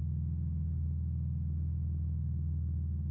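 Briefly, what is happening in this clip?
Naturally aspirated MK4 Toyota Supra's 2JZ-GE straight-six idling steadily at the exhaust: an even low drone with no revs.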